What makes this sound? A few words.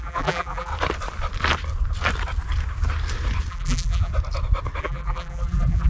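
dog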